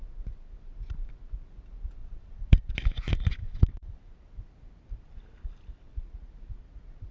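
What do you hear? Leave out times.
Steady low rumble of wind and handling on a body-worn camera.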